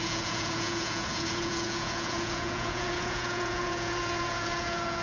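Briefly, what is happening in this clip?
Self-propelled forage harvester chopping maize, running steadily: a loud engine drone with steady whining tones from the machine.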